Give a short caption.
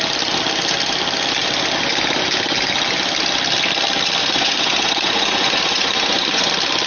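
Small hand-made steel-and-brass live steam outboard engine running on steam from a small alcohol-fired boiler, with a rapid, steady beat of its cylinder and works.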